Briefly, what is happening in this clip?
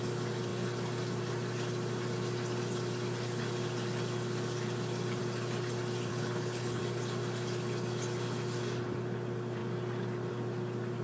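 Saltwater aquarium's pump running with a steady hum.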